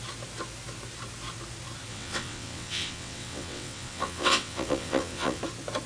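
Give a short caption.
Light clicks and knocks of a screwdriver and hands working on a small metal instrument enclosure, removing screws and lifting out a sensor.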